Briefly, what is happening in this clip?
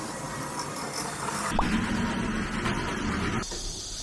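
Steady high insect buzzing, typical of cicadas, over a low hum.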